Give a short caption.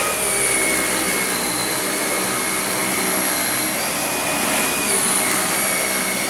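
Dyson upright vacuum cleaner running steadily while pushed back and forth over thick carpet. Its motor whine wavers slightly in pitch over an airy rush, and there are a few sharp ticks.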